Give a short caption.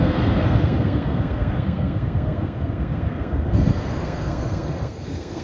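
Jet airliner engines.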